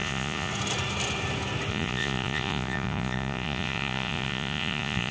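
An engine running steadily, a constant hum with a low rushing noise, with a few faint light clicks about two to three seconds in.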